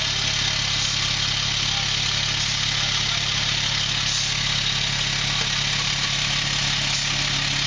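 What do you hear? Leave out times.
Antique fire truck's engine running steadily at low revs.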